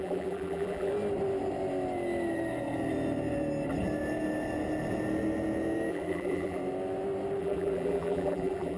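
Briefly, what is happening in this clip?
Race car's V8 engine, heard from inside the cockpit at racing speed.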